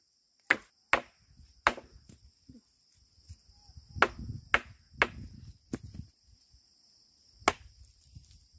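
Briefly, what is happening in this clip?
A rock striking wood as a hand hammer, knocking the parts of a wooden ox plough together.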